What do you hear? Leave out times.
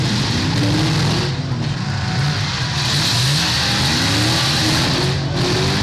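Full-size demolition derby cars' engines running hard and revving, the pitch rising and falling again and again.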